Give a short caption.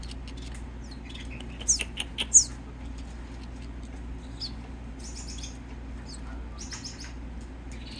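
Finch nestling begging to be hand-fed: short, high, thin cheeps in small scattered runs, with a few sharper single calls.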